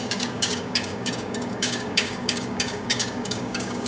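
Wire whisk clicking and scraping as sriracha is worked off a small plate and whisked into maple syrup in a stainless steel bowl: quick, irregular metallic ticks of the wires against the plate and the bowl.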